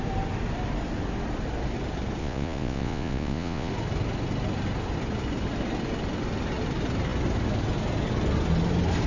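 Street traffic: vehicle engines running steadily, growing a little louder near the end.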